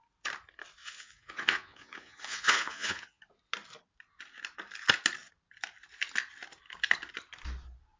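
A Hot Wheels blister pack being torn open by hand: the cardboard card tears and the plastic blister crinkles in irregular bursts, with a sharp snap about five seconds in.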